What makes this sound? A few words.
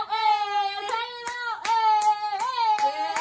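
singing and clapping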